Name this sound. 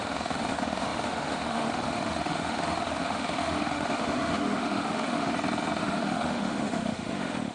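plate compactor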